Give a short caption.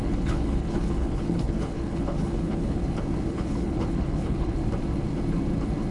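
Jet airliner cabin noise at low engine power while the plane moves slowly on the runway before take-off: a steady low rumble with a few faint rattling ticks.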